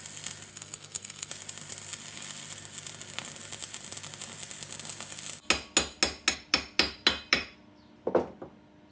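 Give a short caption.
Stick (arc) welding.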